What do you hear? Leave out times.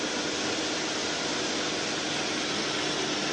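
GK-100 dry granulation roller compactor running steadily while its rollers press powder into flakes: a continuous mechanical hum with hiss.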